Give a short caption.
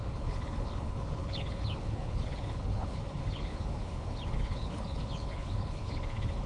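Birds chirping: many short, high, irregular calls over a steady low rumble and a faint steady hum.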